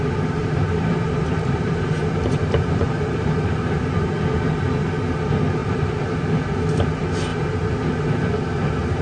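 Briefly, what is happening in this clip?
Steady mechanical hum under scattered taps and clicks of garlic cloves and a kitchen knife on a plastic cutting board.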